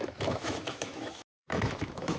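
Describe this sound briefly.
Plastic door trim panel of a 2015–2019 Silverado/Sierra pickup being pulled off the door by hand: its retaining clips pop loose in an irregular run of sharp clicks, snaps and knocks, with the panel rattling against the door.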